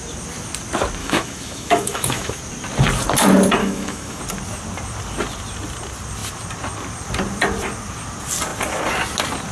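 Buggy shafts and metal harness fittings clinking and knocking as the shafts are fitted into the harness holders on a horse: scattered clicks and knocks, loudest about three and a half seconds in.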